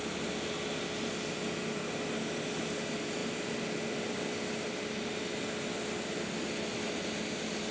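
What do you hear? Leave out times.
Airbus A320neo airliner running steadily: a constant jet hum with two steady tones over a wide hiss, holding level throughout.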